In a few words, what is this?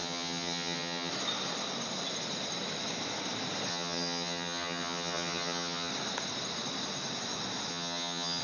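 insects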